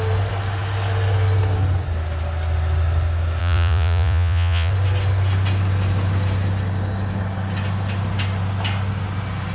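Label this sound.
bulldozer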